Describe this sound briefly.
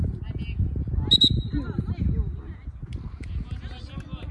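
Young players and spectators calling and shouting across a football pitch over a low rumble of wind on the microphone.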